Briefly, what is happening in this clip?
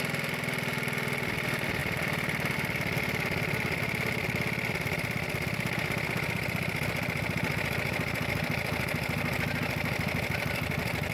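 Vintage Johnson Iron Horse single-cylinder, air-cooled engine running steadily while its carburettor is adjusted by hand.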